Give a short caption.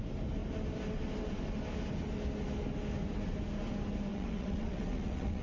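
A 1914 tram running along street track, heard from inside its wooden cab: a steady rumble and rattle of the moving car on the rails.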